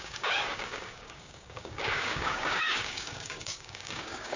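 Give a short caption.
Kindling and logs knocking and scraping against the cast-iron firebox of a small wood stove as the fire is stoked.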